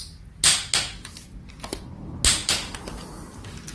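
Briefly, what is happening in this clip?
Sharp, irregular metallic clicks and clinks of a small socket tool being fitted to and worked on the pinch bolt of a motorcycle's aluminium gear-change lever.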